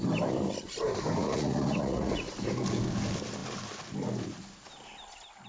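A mating pair of jaguars growling and snarling in several rough bouts, the cats' coarse throaty calls rising and falling, then fading away over the last second or so.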